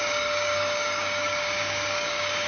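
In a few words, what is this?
vacuum cleaner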